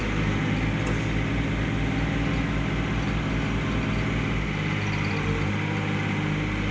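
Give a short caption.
John Deere 2520 compact tractor's diesel engine running steadily while its rear backhoe digs.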